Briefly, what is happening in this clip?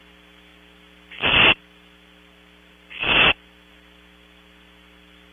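Barn owl owlets giving short rasping hiss calls.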